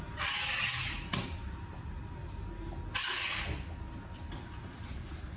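Nikon Coolpix P900's lens zoom motor whirring in short bursts, heard through the camera's own microphone. There are two whirs of about half a second each, the first followed by a brief blip, and a third starts right at the end, over a steady low background rumble.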